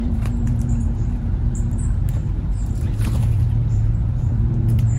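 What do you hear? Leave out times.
Small backyard feeder birds giving scattered short, high chirps and call notes, with a few light clicks and patters, over a steady low hum.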